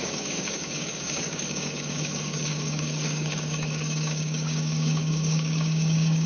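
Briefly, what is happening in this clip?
Commercial stainless-steel food processor running, its blade chopping garlic with salt into a paste: a steady motor hum with a high hiss.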